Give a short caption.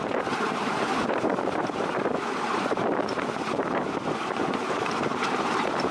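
Miniature railway train running along its track: a continuous clattering rattle of small wheels on the rails, with wind buffeting the microphone.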